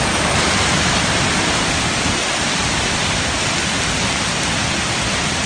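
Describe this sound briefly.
Floodwater of the River Greta in full spate thundering under a stone bridge: a dense, steady roar of rushing water.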